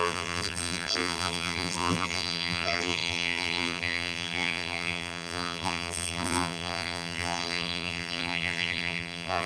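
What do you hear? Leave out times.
A German Shepherd playing with a stuffed toy on grass: scattered knocks and rustles as it pounces on, mouths and shakes the toy. Birds sing in the background.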